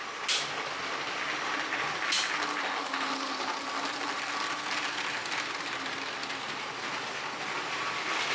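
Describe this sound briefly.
Motorized Lego train running on plastic Lego track: a steady mechanical whirr and rattle of motor and wheels that grows louder as it approaches.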